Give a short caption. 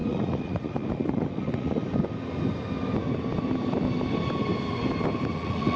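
Electric multiple unit moving past along the platform.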